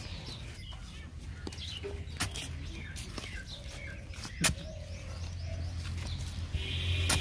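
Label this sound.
machine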